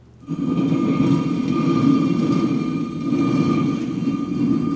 Dragging a cinderblock across a concrete floor.